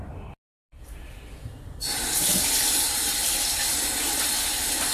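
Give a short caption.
Kitchen tap running steadily into a stainless steel bowl of blanched napa cabbage leaves, cooling them in cold water.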